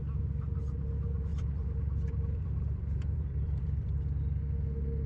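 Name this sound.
rumble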